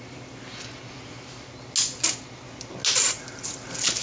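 An aluminium beer can's tab cracked open with a few sharp clicks, the loudest followed by a short hiss, then irregular spraying and hissing as the beer rushes out of the can.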